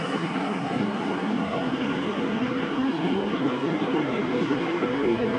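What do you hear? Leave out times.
Elizabeth line Class 345 electric train pulling away from the platform, its traction motors giving a whine that rises in pitch as it accelerates. Under the whine, the wheels run steadily on the rails.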